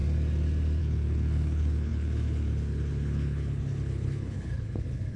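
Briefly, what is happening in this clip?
Side-by-side utility vehicle's engine running under way, a loud low drone that rises and falls a little in pitch.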